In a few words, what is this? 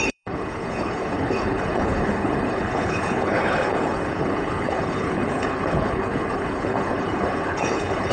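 handbell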